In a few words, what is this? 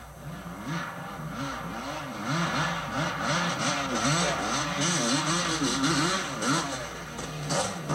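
dirt bike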